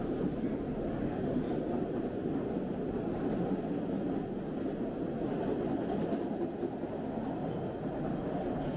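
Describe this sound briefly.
MBTA subway train running at speed, heard from inside the car: a steady, loud noise of wheels on rails.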